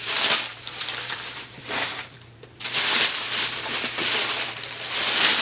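Thin plastic shopping bag crinkling and rustling as hands rummage in it and pull a packaged stack out, with a short lull about two seconds in.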